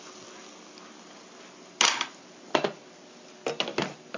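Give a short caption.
Wooden spoon knocking and scraping against a nonstick frying pan of cooked stir-fry, with the pan itself clattering as it is handled, in irregular bursts of a few knocks at a time.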